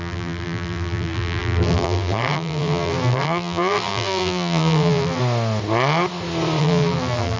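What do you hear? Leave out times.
Car engine through a new aftermarket twin-tip exhaust, being revved while parked.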